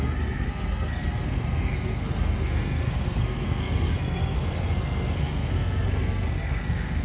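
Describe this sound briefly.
Steady low outdoor background rumble, even throughout, with no voices or sudden sounds.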